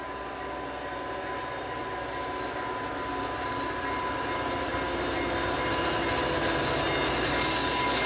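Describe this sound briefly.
VIA Rail EMD F40PH-2 diesel locomotive approaching and passing.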